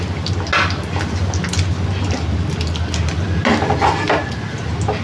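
A wooden spatula knocks against a steel cooking pot while a thick curry is stirred. There is one sharp knock about half a second in, then a short cluster of knocks near four seconds, over a low steady hum.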